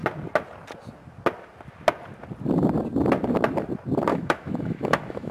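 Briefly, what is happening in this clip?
Fireworks display: many sharp bangs from bursting fireworks at an irregular pace, with noisy stretches between them.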